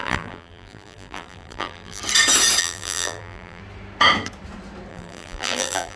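Kitchenware clinking: metal utensils knocking against pots and dishes in a few separate clinks, a short rattling stretch with some ringing about two seconds in, and the sharpest clink about four seconds in.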